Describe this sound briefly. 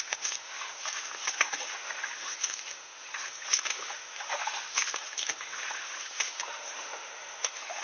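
Double-bladed kayak paddles dipping and pulling through calm river water in repeated strokes, with splashes and water dripping off the blades.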